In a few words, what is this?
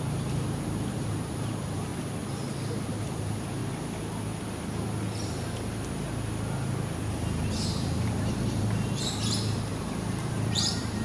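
aircraft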